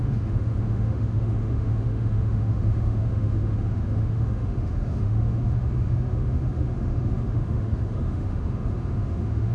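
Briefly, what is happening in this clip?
Steady low rumble of a car being driven: engine and road noise that holds even throughout.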